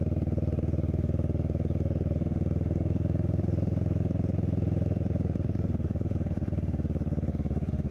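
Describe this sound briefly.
Kawasaki Ninja 650R's parallel-twin engine running at low road speed, its note dipping and rising gently a few times.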